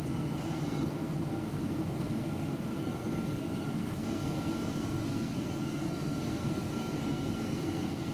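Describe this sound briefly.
Steady in-cabin noise of a Boeing 777-200ER airliner in flight, heard beside the wing: a deep, even rumble of turbofan engine and airflow with a steady high whine over it.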